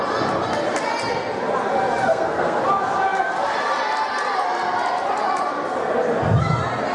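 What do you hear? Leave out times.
Spectators shouting and calling out to boxers, many voices overlapping.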